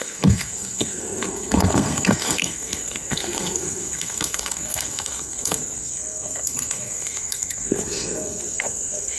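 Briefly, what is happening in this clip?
A blade chopping and scraping into the soft, fibrous heart of a felled palm trunk, hollowing out the cavity where the sap for palm wine collects.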